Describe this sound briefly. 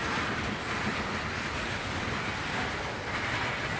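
A freight train of steel open-top hopper cars rolling past close by: a steady noise of steel wheels running on the rails.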